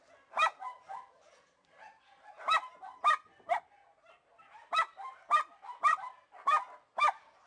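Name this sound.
dog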